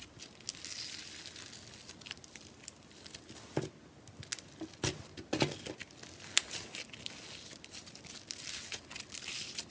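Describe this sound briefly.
Slime being squished and kneaded by hand: a run of small sticky pops, clicks and crackles, with short tearing sounds as it pulls apart.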